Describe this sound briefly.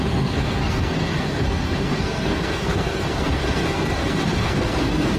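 Covered hopper cars of a freight train rolling past, the steel wheels clicking steadily over the rails.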